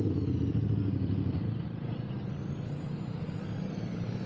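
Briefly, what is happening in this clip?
Motorcycle engine running at low speed.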